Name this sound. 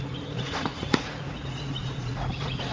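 tennis racket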